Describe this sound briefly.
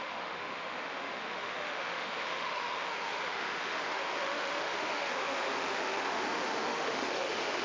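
A locomotive-hauled passenger train passing through a station: a steady rushing and rumbling of wheels on rails.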